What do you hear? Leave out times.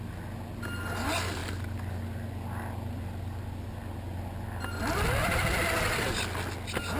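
FTX Enrage 1/10 RC buggy's motor and drivetrain whining, rising and falling in pitch again and again as it is driven over grass, heard from a camera mounted on the car.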